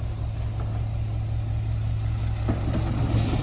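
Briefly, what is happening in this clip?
Mack MR McNeilus rear-loader garbage truck's diesel engine idling with a steady low rumble.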